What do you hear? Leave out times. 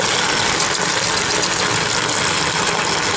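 Turkey stew with potatoes and carrots simmering in a pot as a wooden spoon stirs it: a steady, even hiss of bubbling liquid.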